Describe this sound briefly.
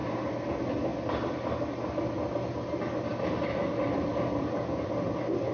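Live dark ambient ritual noise: a dense, steady rumbling drone over a low hum.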